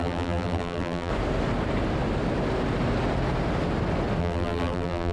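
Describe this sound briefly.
Waves washing and wind buffeting the microphone, steady throughout.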